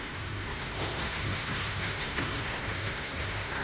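Ghee and banana pancake batter sizzling steadily on a hot dosa tawa as the batter is spread out.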